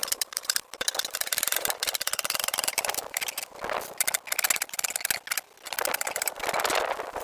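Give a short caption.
Dense, uneven run of knocks and rattles: a hammer and hoop driver working the steel hoops off an oak wine barrel, with loose staves clattering.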